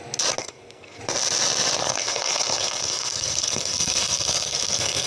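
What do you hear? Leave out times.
Stick (SMAW) arc welding with an inverter welder on steel angle.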